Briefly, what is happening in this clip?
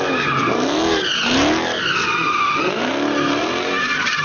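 A car spinning donuts with its tyres squealing continuously on the pavement.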